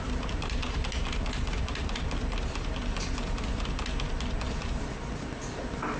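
Computer keyboard keys clicking in a quick, irregular series, the keystrokes stepping back through the moves of a finished chess game on screen.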